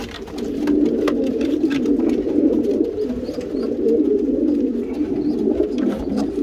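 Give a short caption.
Racing pigeon cooing continuously in low, rolling coos as it guards its squab in the nest box against a reaching hand.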